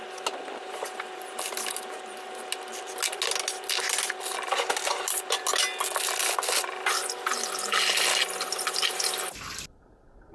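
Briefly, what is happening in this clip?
Irregular clatter and knocks of plastic food containers being picked up and set down on a tabletop, with rustling of a plastic produce bag, over a steady low hum.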